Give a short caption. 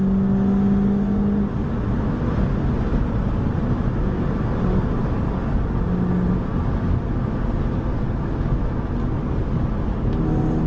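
BMW 118i's 2.0-litre four-cylinder petrol engine heard from inside the cabin over steady road and wind noise.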